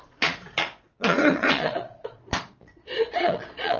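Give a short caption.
People laughing hard in bursts.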